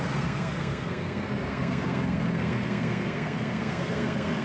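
Small single-cylinder four-stroke petrol engine (Matsumoto MGX 100, 3.5 hp) of a portable water pump running steadily with a low, even hum.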